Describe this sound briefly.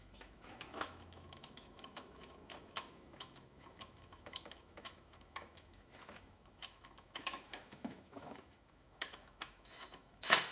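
Ratchet wrench clicking in short runs while the A/C compressor mounting bolts are turned in, with scattered metallic taps of tools against the engine.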